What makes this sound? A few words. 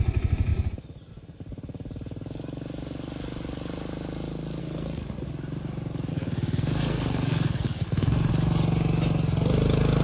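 motorcycle engine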